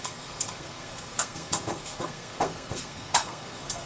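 Dry-erase marker writing on a whiteboard: faint, irregular taps and short scratchy strokes as the letters are drawn.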